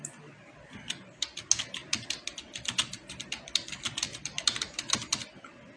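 Typing on a computer keyboard: quick, irregular runs of key clicks that stop about five seconds in.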